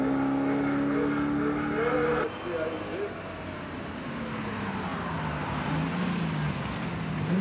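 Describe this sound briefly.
Mercedes 500 SLC Group 2 race car's V8 under hard acceleration uphill.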